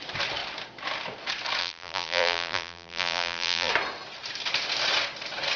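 Plastic bag of raw chicken leg quarters crinkling and rustling in irregular bursts as it is handled.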